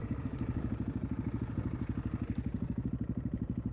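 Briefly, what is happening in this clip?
Honda CRF250F's single-cylinder four-stroke engine running on the trail, its revs rising and falling with the throttle, with a few sudden drops in pitch and a couple of sharp knocks.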